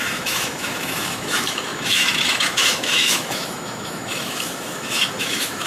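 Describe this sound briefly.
Small scissors snipping through a sheet of colored paper in short, quiet cuts, with the paper rustling as it is turned between cuts.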